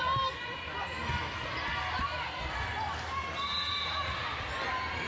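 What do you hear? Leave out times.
Din of a busy indoor volleyball hall: many overlapping voices and shouts from players and spectators, a volleyball being struck now and then, and repeated short high squeaks of shoes on the court floor, all echoing in the large hall.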